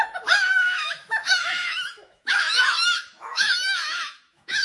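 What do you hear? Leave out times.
Dogs vocalizing. A small white fluffy dog gives about six short, high, wavering cries, one after another.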